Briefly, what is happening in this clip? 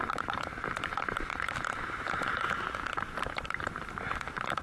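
Heavy rain hitting the bike-mounted camera and its microphone: a dense, irregular crackle of drops over a steady hiss.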